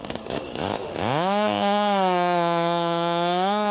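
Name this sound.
chainsaw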